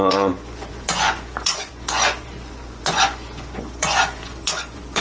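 A utensil stirring and scraping through thick jajang sauce, rice cakes and noodles in a nonstick pan as it simmers. It comes in separate strokes, about one every half second to a second.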